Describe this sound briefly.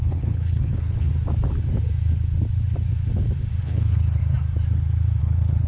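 Car engine idling, a steady low drone that holds even throughout.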